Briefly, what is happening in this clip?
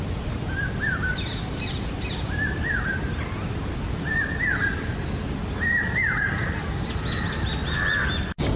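Common hawk-cuckoo (brain-fever bird) calling: its repeated phrases come in runs, each phrase a little higher and louder than the last, with the third run quieter.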